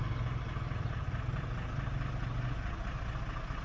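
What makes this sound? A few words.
truck engine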